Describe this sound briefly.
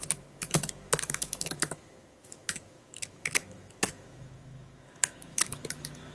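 Typing on a computer keyboard: irregular runs of keystrokes with short pauses between them, as a line of code is entered.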